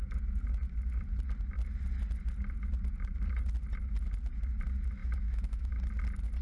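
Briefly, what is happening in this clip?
Strong gusty wind buffeting the microphone in a low, loud, continuous rush, over the steady rolling and drivetrain hum of a Strada velomobile riding at speed.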